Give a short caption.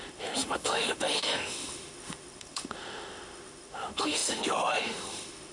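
A man whispering close to the microphone in short phrases, with pauses between them.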